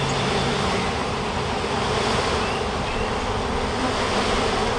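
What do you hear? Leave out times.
Thousands of honeybees buzzing steadily as a package of bees is shaken out into an open hive box.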